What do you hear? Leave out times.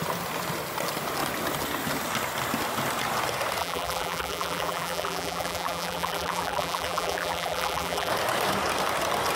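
OO gauge model trains running on the track, with rapid light clicking from the wheels and running gear.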